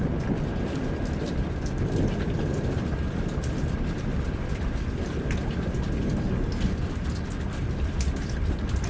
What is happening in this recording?
Sound effects > Natural elements and explosions
RAIN Thunder gutter flowing water drips
Moderate rain on a metal roof recorded from the outside with water drips into puddles and thunder roll recorded with a Zoom H6